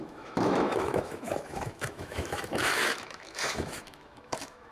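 A cardboard parts box being opened by hand and crumpled packing paper pulled out of it: irregular rustling and crinkling, with a few sharp clicks and taps of the box near the end.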